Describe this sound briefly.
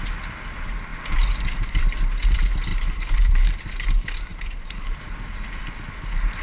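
Downhill mountain bike running fast over a rough dirt trail: a steady rush of wind buffeting the microphone, with the bike rattling and sharp knocks as the wheels hit bumps and roots.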